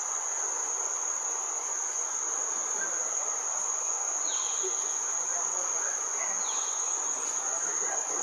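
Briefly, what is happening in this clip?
Insects in a rain forest keep up a steady, high-pitched drone without a break. A few short, high chirps sound over it now and then.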